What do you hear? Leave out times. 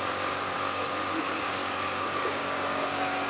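Electric motor of a motorised rolling shutter running with a faint, steady hum made of several steady tones, as the shutter is lowered.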